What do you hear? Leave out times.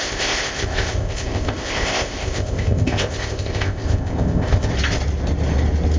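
BMW Compact race car's engine heard from inside the stripped cabin.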